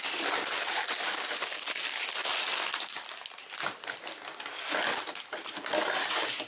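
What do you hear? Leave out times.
Sealed plastic bags of LEGO Technic pieces crinkling, the loose parts inside rattling, as they are handled and pulled out of an opened cardboard set box. It comes in a run of bursts with short pauses.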